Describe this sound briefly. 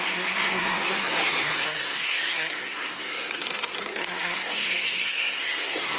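Racing go-kart engines at high revs as karts lap the circuit, their pitch repeatedly rising and falling as they pass and work through the corners.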